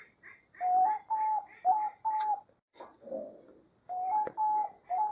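Diamond dove cooing: two runs of four short coos, each note stepping up slightly in pitch partway through. Behind them, a softer, higher pulsing call repeats steadily about two and a half times a second.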